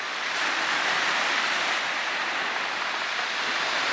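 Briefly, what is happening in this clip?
Sea surf breaking on a rocky shore.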